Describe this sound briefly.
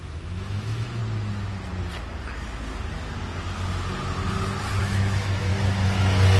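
Motor vehicles passing on the road.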